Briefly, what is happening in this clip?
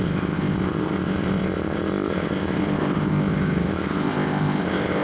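Dirt bike engine revving and labouring as the bike climbs a muddy, rocky trail section, the revs rising and falling over and over.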